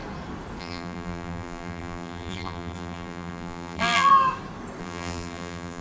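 A single loud, harsh animal call about three and a half seconds in, lasting about half a second, over a steady low background hum.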